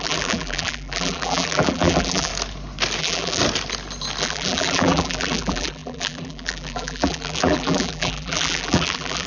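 Clear plastic bag crinkling and rustling continuously as it is handled and pulled off a boxed radio, with a few sharper, louder crackles about two and five seconds in.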